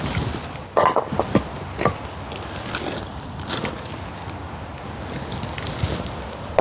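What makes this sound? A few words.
skittles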